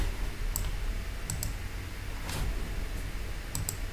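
About six sharp computer clicks at irregular intervals, two of them in quick pairs, as the computer is worked to open a terminal, over a faint steady low hum.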